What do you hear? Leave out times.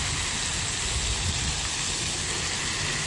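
Splash pad fountain jets spraying water that falls back onto the paving.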